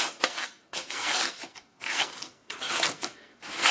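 A knife blade slicing through a sheet of paper in about five short hissing strokes, each about half a second long. It is a slice test of the blade's out-of-the-box edge, which has not yet been sharpened.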